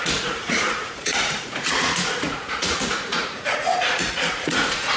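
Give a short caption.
A dog playing excitedly on a hardwood floor: its claws and paws tap and scrabble on the wood in scattered bursts, with the dog's panting.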